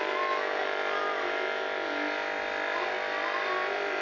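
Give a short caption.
Steady electrical buzzing hum at an even level throughout.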